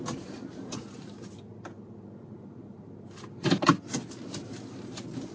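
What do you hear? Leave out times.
Irregular light clicks and knocks inside the pickup cab as the steering wheel is turned hand over hand during slow parking manoeuvres, over a faint steady low hum.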